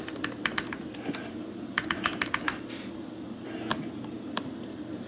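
Typing on a laptop keyboard: two quick runs of key clicks, then two single keystrokes near the end.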